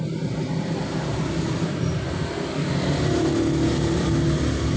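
A motor vehicle's engine passing, growing louder to a peak about three to four seconds in, then easing off.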